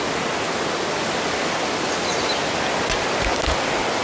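Steady outdoor woodland hiss, with one sharp click about three seconds in and a few lighter clicks just after it.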